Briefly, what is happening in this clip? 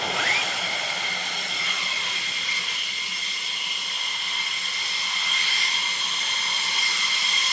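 F-15E Strike Eagles taxiing, their twin Pratt & Whitney F100 turbofan engines giving a high, steady whine over a hiss.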